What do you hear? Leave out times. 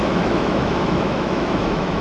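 Steady road noise from a car driving: an even rush of tyre and wind noise with no distinct events.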